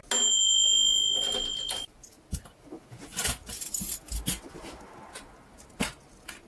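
A machine's steady running noise cuts off abruptly, followed by a high ringing tone that fades away over about two seconds. Then come faint scattered metallic clicks and rattles as a small wire-mesh parts basket is handled and opened by hand.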